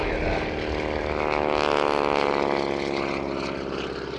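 Grumman Ag Cat biplane's radial engine and propeller running at display power as it flies past, loudest about two seconds in, then easing off as it flies away.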